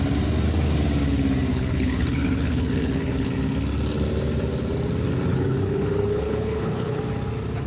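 Classic motorcycles riding off one after another, their engines revving and pulling away, the engine notes rising and falling in pitch.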